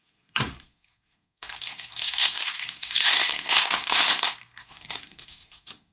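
A short knock, then a foil trading-card pack wrapper being torn open and crinkled for about three seconds, the crackling tapering off.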